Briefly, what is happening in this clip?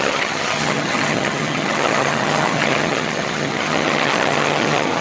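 Sea waves washing onto the shore, with wind buffeting the microphone. Three louder waves surge in.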